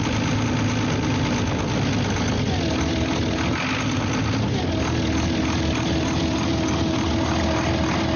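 Volvo TD61ACE six-cylinder turbo diesel of an Åkerman H7Mc wheeled excavator running steadily, still cold after its cold start. A higher tone slides up and then holds twice, about two and a half and four and a half seconds in.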